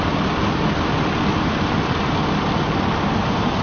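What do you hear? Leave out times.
Steady drone of vehicle engines and traffic noise.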